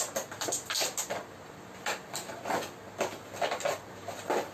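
Clear plastic figure packaging crinkling and snapping in irregular sharp clicks as a small accessory is worked out of it by hand.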